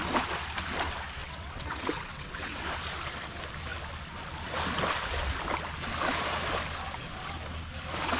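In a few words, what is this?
waves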